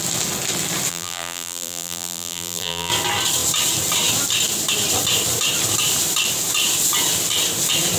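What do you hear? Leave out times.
Rice frying in a large black wok, sizzling steadily while a metal spatula scrapes and tosses it in rapid strokes against the pan.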